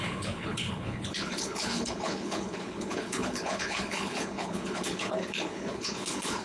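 Eating by hand, rice and chicken curry: scattered small clicks and smacks from fingers mixing rice on the plates and from chewing, with one sharper click a little after five seconds in.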